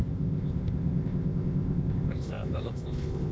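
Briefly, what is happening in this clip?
Steady road and engine drone inside a moving car's cabin at highway speed, with a low, even hum.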